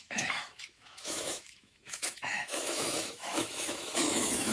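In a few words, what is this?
noodle slurping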